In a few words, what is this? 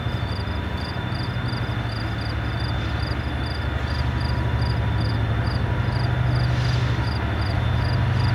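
diesel locomotive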